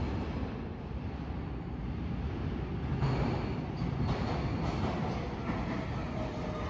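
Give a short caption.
Kawasaki R188 subway train running slowly into the station, with wheel and track rumble and electric motor whines falling in pitch as it slows.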